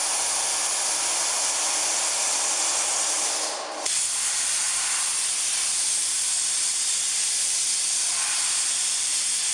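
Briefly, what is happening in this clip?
CNC oxy-fuel cutting torch hissing steadily as its oxygen jet cuts steel plate, with a few brief breaks.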